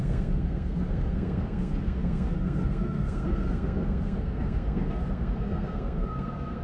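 A train running past nearby: a heavy low rumble with a thin steady whine over it, fading near the end.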